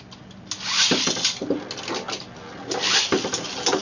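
Metal Beyblade spinning tops (Poison Zurafa and Spiral Capricorn) launched into a clear plastic stadium. About a second in, a rasping whirr and clatter start, then the tops spin and clash with sharp clicks. Near the end comes another burst of clashing as one top is knocked out of the stadium.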